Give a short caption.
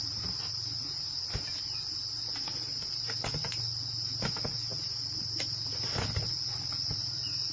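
Steady, continuous high-pitched insect chorus.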